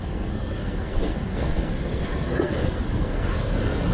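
Motor scooter engine running at low speed, a steady low rumble.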